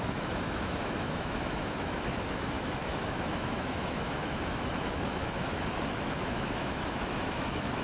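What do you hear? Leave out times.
Water pouring over a low river dam in a wide curtain, a steady, unbroken rushing.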